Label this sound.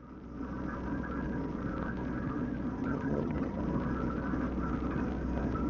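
oatmeal bubbling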